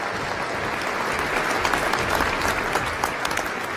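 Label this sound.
applause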